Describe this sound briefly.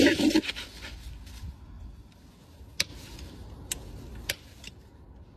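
A Shire horse's heavy rear hoof is set onto a metal farrier's hoof stand.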